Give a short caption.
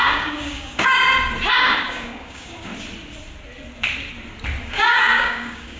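Taekwondo sparring shouts (kihap): about a dozen short, sharp, high-pitched yells from the fighters as they attack, some coming in quick pairs. The yells ring in a large hall.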